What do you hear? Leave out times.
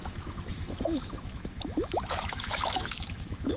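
Muddy pond water sloshing and splashing around a person wading waist-deep.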